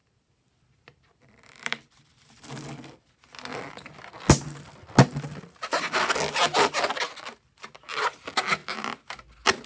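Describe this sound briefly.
Hands rubbing and squeezing a filled rubber balloon.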